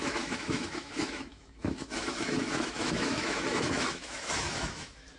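Rustling and crinkling as hands rummage inside a stiff crocodile-pattern handbag and handle its contents, with a few sharp knocks. There is a brief pause in the rustling just before one and a half seconds in, and the loudest knock comes about three and a half seconds in.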